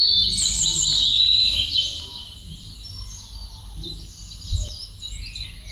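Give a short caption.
Birds chirping and singing in short high phrases, on and off, over a faint low hum.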